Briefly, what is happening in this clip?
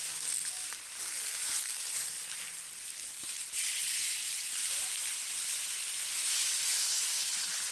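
Food frying in a pan, a steady sizzling hiss with scattered sharp pops of spattering fat.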